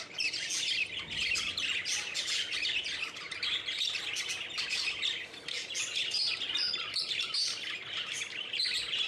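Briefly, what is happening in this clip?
A flock of budgerigars chirping and chattering continuously, many short calls overlapping with no break.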